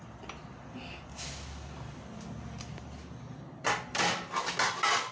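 Close handling noise: a quick run of four or five sharp clatters and rustles starting about four seconds in, over a low steady hum.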